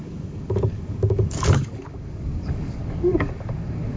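Handling noises on a Hobie fishing kayak: a steady low rumble with several short knocks and a brief hiss about one and a half seconds in.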